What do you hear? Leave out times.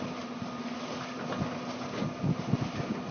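Heavy earthmoving and screening equipment running steadily: the diesel engines of a trommel screen and excavator hum at a constant pitch, while rock and dirt clatter and knock irregularly as material is dumped and screened.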